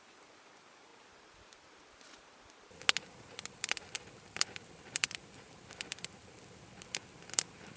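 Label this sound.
campfire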